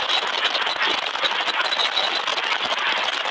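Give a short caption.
Steady road noise of a car driving on a paved highway, a hiss of tyres and passing air with many small rattles and clicks throughout.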